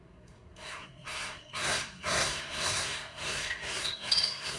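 12 V Workzone cordless drill boring a 10 mm twist bit into a wooden board. It starts about a second in and runs in several short bursts, its pitch rising and falling as the bit cuts through the wood.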